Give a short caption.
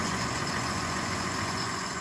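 A 2021 Nova Bus LFS HEV hybrid-electric city bus passes close by, its drive running with a rising whine.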